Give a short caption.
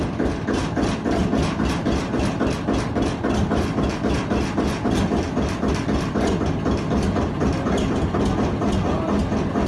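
The two-cylinder engine of a Gmeinder narrow-gauge field-railway locomotive, running with a steady, rapid exhaust beat.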